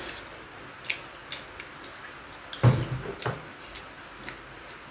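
Close-up eating sounds: scattered wet mouth clicks and smacks from chewing and finger-licking while eating meatball soup, with one louder knock about three seconds in.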